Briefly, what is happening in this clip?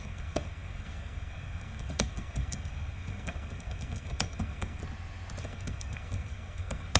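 Computer keyboard typing: irregular key clicks, some louder than others, over a steady low hum.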